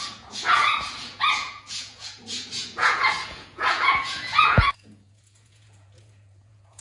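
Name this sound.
raccoon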